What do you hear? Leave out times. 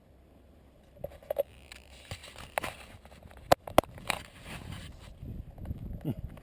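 Wind buffeting a camera microphone.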